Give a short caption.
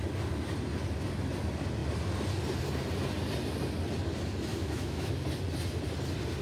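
Union Pacific freight train passing close.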